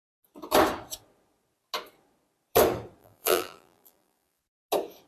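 Scalpel and forceps clicking and tapping against metal cutting tiles while fig stem explants are cut into pieces: about six sharp ticks at irregular intervals.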